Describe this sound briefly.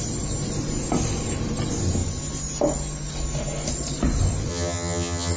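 Wooden spoon stirring mashed watermelon in a glass jar, with about five sharp knocks of the spoon against the glass.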